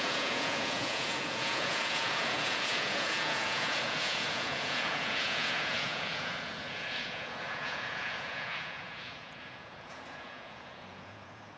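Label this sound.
jet engine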